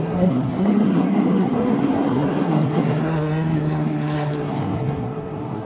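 Inside the cabin of a 2022 Honda Ridgeline, its 3.5-litre V6 hums steadily over road noise while driving. The engine note gets louder about a second in and eases off near the end.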